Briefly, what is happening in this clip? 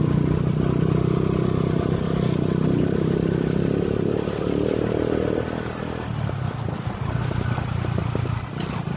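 Motorcycle engine running steadily as the bike rides along a rough dirt road.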